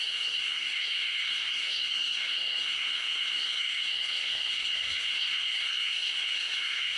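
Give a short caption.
A steady high-pitched insect chorus that drones on without a break.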